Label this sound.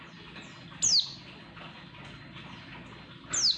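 white-eye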